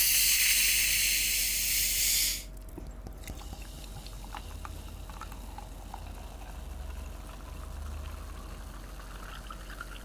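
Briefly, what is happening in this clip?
Carbonation hissing out of a large plastic Coca-Cola bottle as its cap is twisted open, in two bursts.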